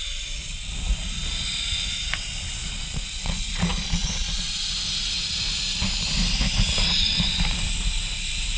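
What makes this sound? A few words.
zip line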